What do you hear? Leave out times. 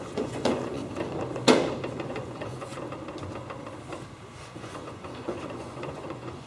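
Shuffling, rubbing and bumping of a person clambering out of a small aluminium homebuilt-aircraft cockpit, hands and body pressing on the thin sheet-aluminium fuselage skin.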